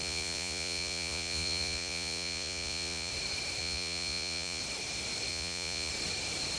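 Steady, unbroken insect trilling at two high pitches, over a low rumble of wind.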